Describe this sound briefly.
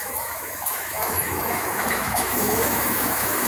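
City street ambience: a steady hiss of traffic and air.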